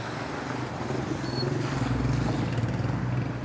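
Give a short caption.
City traffic on a wet road: a steady hiss of tyres and engines.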